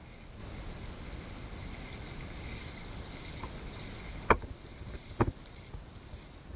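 Sea surf washing over the beach, a low steady wash, with two sharp knocks about a second apart midway through.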